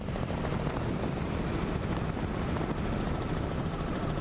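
Helicopter running in flight, heard from inside its cabin: a steady loud noise of rotor and engine with an even low throb.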